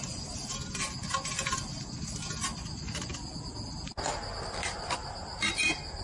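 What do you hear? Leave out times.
Crickets chirring steadily in the background.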